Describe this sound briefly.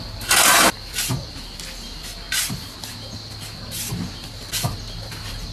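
Steel shovel scraping and scooping into a pile of sand and cement on a concrete floor, in irregular single strokes.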